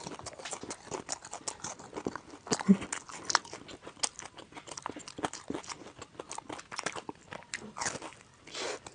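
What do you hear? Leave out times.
Close-miked biting and chewing of glutinous pumpkin cakes with a sesame-studded crust: irregular crisp crunches and crackles of the crust over wet chewing sounds.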